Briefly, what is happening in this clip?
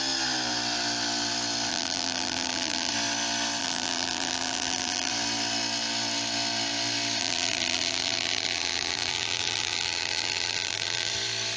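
Motorized backpack crop sprayer running.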